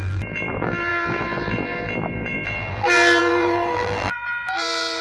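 KiwiRail diesel locomotive horns sounding in a string of short, separately cut blasts, each several notes at once, with an engine rumble under the first ones.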